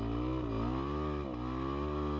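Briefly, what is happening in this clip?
Honda CRF 240 (a bored-out, hot-cammed CRF230) single-cylinder four-stroke dirt bike engine revving under load on a steep muddy climb.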